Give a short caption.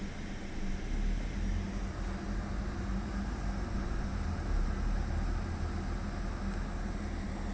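A Scania OmniCity double-decker bus running, heard from inside: a steady diesel engine drone with road and tyre noise.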